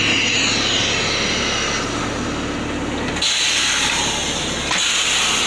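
Brick extruding machine running with a steady hum, overlaid by hissing bursts of compressed air from its pneumatic cutter cylinder; the loudest hiss comes about three and a half seconds in and lasts a second and a half, and another starts near the end.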